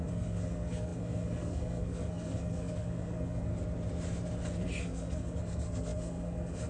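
A paper towel rustling and rubbing as small parts are wiped by hand, with light handling clicks, over a steady low hum.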